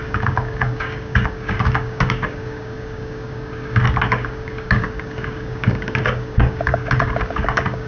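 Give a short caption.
Computer keyboard typing.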